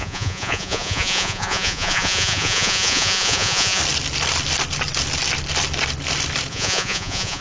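Thin clear plastic disposable glove crinkling and crackling as it is pulled onto a hand, densest in the middle and thinning out toward the end.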